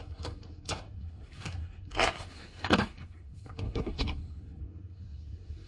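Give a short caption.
Drip filter coffee machine being set up by hand: a run of clicks, knocks and clatter from its lid, water tank and glass carafe.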